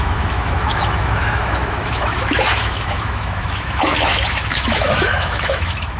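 Water splashing and trickling at the shoreline as a hooked smallmouth bass thrashes near the surface, with sharper splashes about two and three and a half seconds in.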